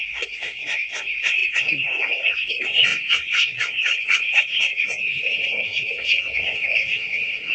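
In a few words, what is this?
duckling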